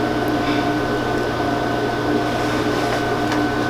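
Steady room tone: a constant low hum with a thin, faint high tone that comes in a moment after the start.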